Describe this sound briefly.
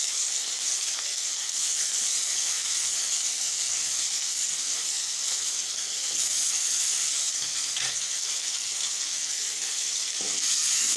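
Bitter gourd pieces frying in hot oil in a metal wok, a steady sizzle.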